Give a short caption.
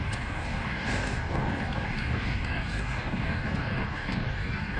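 Steady wind rush over an action camera's microphone on a road bike riding at about 35 km/h, with the hum of tyres rolling on coarse tarmac.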